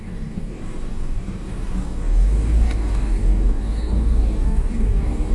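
Car driving in slow traffic, heard from inside the cabin: a steady low rumble of engine and road noise that grows heavier about two seconds in.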